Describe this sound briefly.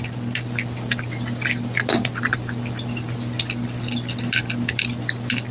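A cat chewing crunchy dry kibble: irregular crisp crunches and clicks, a few much louder than the rest, over a low steady hum.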